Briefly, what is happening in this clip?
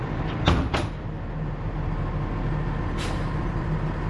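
Diesel engine of a heavy tilt-bed flatbed truck running steadily while it unloads a bundle of wooden roof trusses.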